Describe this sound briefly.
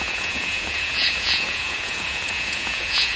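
Tropical rainforest frogs and insects calling after a storm. A steady high insect trill runs throughout.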